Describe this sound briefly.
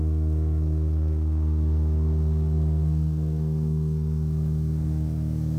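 Britten-Norman Islander's engines and propellers heard inside the cabin in flight: a steady low drone with several even hum tones.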